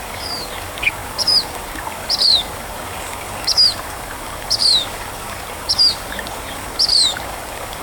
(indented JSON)
{
  "title": "Lone Pine, CA, USA - Birds at Sunrise on Owen's River",
  "date": "2022-08-26 06:10:00",
  "description": "Metabolic Studio Sonic Division Archives:\nDawn chorus of birds on Owen's River during sunrise. One mic placed near a tree and another mic placed near the surface of the river",
  "latitude": "36.62",
  "longitude": "-118.04",
  "altitude": "1106",
  "timezone": "America/Los_Angeles"
}